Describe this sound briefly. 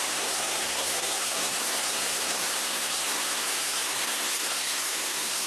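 Small waterfall pouring steadily over mossy rock and splashing into a pool. The rush of water shifts in tone a few times.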